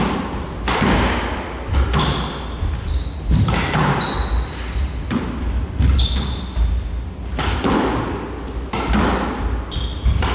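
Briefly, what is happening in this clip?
A squash rally.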